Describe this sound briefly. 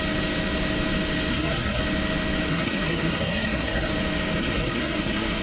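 Helicopter in steady flight, heard from inside the cabin: a constant engine and rotor drone with several steady whining tones layered over it.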